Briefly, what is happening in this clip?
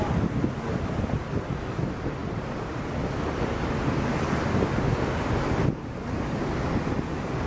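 Wind buffeting the microphone over the rush of water from a paddle steamer's wake, a steady noisy wash.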